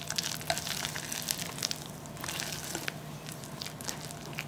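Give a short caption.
Kitchen food-preparation noise.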